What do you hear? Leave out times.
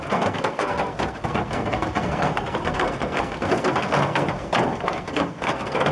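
Rain pattering on a tin roof: a dense, irregular stream of drops striking the metal, steady throughout.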